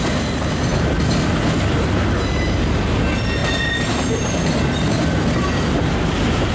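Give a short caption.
A train's cars rolling steadily past, wheels clicking over the rail joints, with brief high squeals from the wheels now and then.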